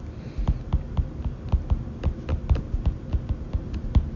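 Stylus tip tapping and clicking on a tablet's glass screen during handwriting: an irregular run of light clicks, several a second.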